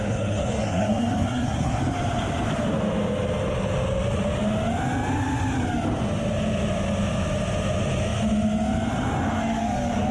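The four brushless motors of a 5-inch FPV racing quadcopter (ImpulseRC Apex on iFlight 1750KV motors) whining, heard from the onboard camera; the pitch rises and falls with the throttle, climbing highest about four and a half to five and a half seconds in. Wind rumbles over the microphone underneath.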